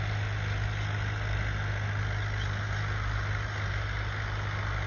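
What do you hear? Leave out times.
Tractor diesel engine running steadily, a deep even drone with a constant low hum.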